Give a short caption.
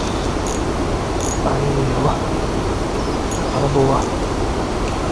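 A man's brief wordless hums, three short low ones.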